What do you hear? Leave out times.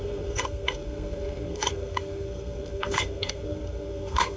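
Hot glue gun in use: scattered light clicks and ticks as its trigger is squeezed.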